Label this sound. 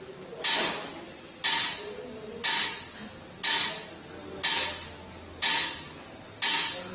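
metronome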